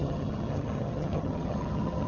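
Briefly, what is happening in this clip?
Diesel engine of a JCB 3DX backhoe loader running steadily while it digs and loads soil into a tractor trolley.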